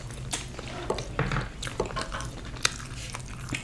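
Close-miked eating sounds: chewing and mouth noises, with scattered soft clicks and wet squishes as food is picked up by hand from the pan.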